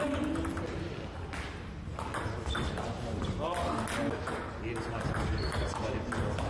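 Table tennis ball ticking off bats and the table at irregular intervals during rallies. A voice calls out just after the start and voices are heard again about three and a half seconds in.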